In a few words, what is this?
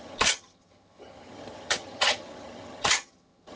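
air gun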